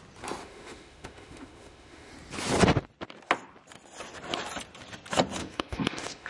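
Plastic honeycomb grille insert being worked into an Audi RS4's front bumper: plastic scraping and rubbing, with a longer, louder scrape about two and a half seconds in, then a quick run of small plastic clicks and knocks.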